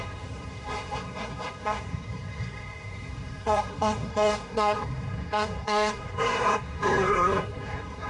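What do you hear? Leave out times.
Car and truck horns honking over and over as pickups and a semi pass: quick runs of short toots.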